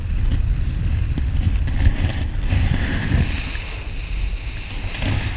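Wind rushing over an action camera's microphone in paraglider flight: a steady low buffeting rumble with a hiss that grows stronger about halfway through.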